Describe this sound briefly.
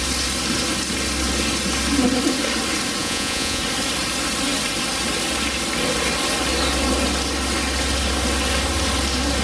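Water splashing and sloshing in a polar bears' pool.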